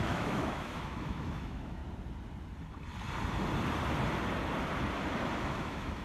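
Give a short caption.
Sea waves surging into a rocky hole.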